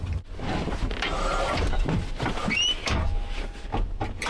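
Clicks, knocks and cloth rustling of a van cab seat being unlocked at its swivel base and turned, with a short rising squeak nearly three seconds in.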